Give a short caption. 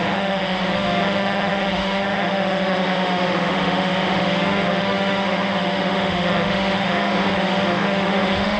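DJI Phantom quadcopter's motors and propellers buzzing steadily, heard close up from the camera mounted on the drone in flight. The whine's pitch wavers slightly up and down as the motors change speed to steer.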